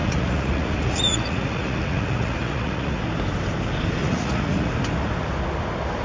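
Steady low rumble of a beer delivery box truck's engine idling while the truck stands still, with a brief high chirp about a second in.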